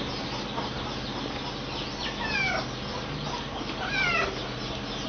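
A cat meowing twice, each call falling in pitch, over a steady low hum.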